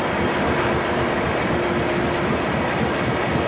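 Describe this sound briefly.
High-speed corrugated carton flexo printer-slotter-die-cutter with a lead-edge feeder running in production, feeding corrugated board sheets.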